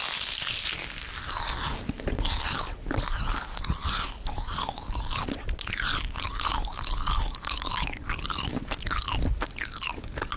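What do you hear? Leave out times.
Close-miked crunching and chewing of yugwa, Korean fried glutinous-rice sweets coated in puffed rice.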